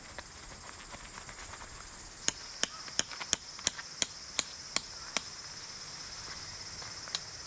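A metal tent stake being hammered into gravel ground: a run of about nine sharp strikes, about three a second, then after a pause three more near the end.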